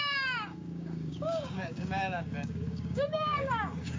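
A person's voice gives a long, loud cry that falls in pitch at the start, followed by shorter vocal calls, over a steady low background noise.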